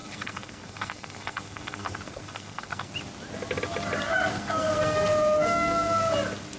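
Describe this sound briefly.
Muscovy ducklings pecking at crumble feed in a plastic dish, their bills making scattered soft clicks.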